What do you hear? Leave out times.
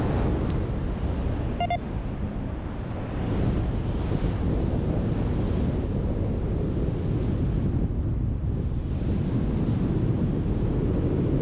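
Airflow buffeting the microphone of a camera on a tandem paraglider in flight: a heavy, steady wind rush without a break.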